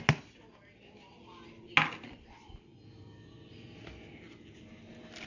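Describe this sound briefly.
Ingredients going into an Instant Pot's stainless-steel inner pot. First a rustling scrape as chopped vegetables slide off a paper plate.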